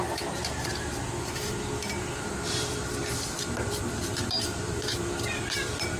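Scattered light clicks and taps of hand work inside an open sewing-machine clutch motor as crumbled clutch lining is cleared out. A few brief animal calls sound in the background.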